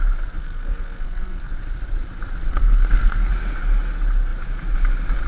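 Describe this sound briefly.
Dirt bike's engine running steadily while riding over a bumpy, rocky trail, with a constant heavy low rumble underneath.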